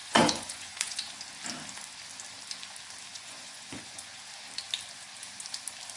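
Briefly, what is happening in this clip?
Hot oil sizzling and crackling around rice-and-gram-flour patties shallow-frying in a pan.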